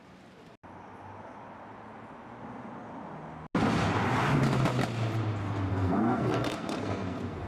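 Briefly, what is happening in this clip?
A BMW M5's V8 engine as the car drives past, its pitch rising and falling.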